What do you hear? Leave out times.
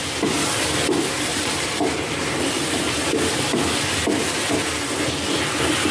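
Wooden spatula stirring chicken and beans in an electric skillet, knocking irregularly against the pan over a steady sizzle of frying.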